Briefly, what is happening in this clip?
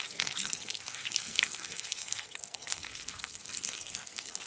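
Water from a garden hose pouring and splashing onto soil and plants: a steady hiss with frequent small splashes.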